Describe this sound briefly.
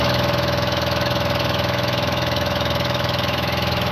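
Small outrigger fishing boat's engine running steadily while the boat is under way.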